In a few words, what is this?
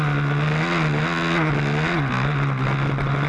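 dirt bike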